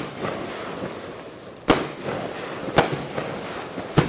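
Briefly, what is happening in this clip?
Pyrogiochi 'Pioggia di Rubini' firework cake firing.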